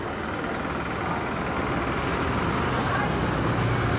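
A motor vehicle's engine running with a steady low hum that grows louder in the second half, amid street noise and voices.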